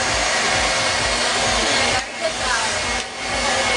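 Hand-held hair dryer blowing steadily during a round-brush blow dry, a continuous rush of air. The rush drops briefly twice, a little after two seconds in and again about a second later.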